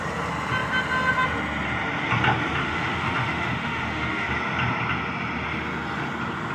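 Heavy diesel engines of an excavator and a wheel loader running steadily under work, with a short high tone about a second in.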